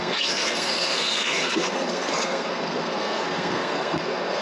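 A fishing reel's spool whirring as line pays out on a cast: the pitch rises quickly, then falls slowly over about a second and a half as the spool slows. Insects buzz steadily underneath, and there is a small click later on.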